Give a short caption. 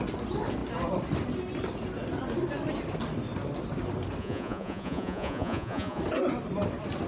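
Crowd of commuters walking through a busy train station: many overlapping footsteps on stairs and tiled floor, with indistinct chatter from the crowd.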